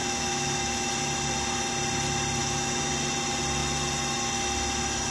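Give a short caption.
Brushless hoverboard hub motor spinning a fan blade at high speed: a steady electric hum with several steady high-pitched tones over an even rush of air.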